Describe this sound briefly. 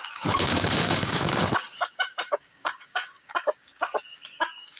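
Red junglefowl roosters clucking in rapid, sharp calls.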